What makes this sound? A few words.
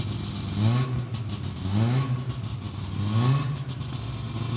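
car engine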